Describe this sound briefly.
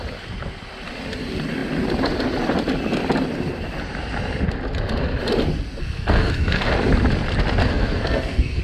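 Mountain bike riding fast down a rough dirt downhill trail: wind rushing over the microphone, with the tyres and the bike rattling and knocking over bumps again and again.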